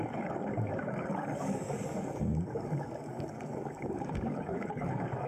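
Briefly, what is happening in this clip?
Underwater scuba sound: exhaust bubbles gurgling and rushing steadily.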